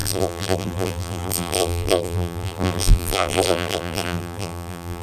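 Spanner clicking and clinking on the blade-locking bolts of a planer thicknesser's cutter block as they are tightened, in short irregular metallic ticks.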